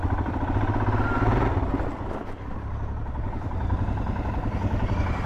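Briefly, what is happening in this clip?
Motorcycle engine running at low revs while the bike is ridden slowly over a dirt track.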